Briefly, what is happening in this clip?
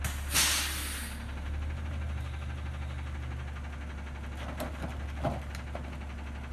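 Diesel engine of a McNeilus front-loader garbage truck running steadily.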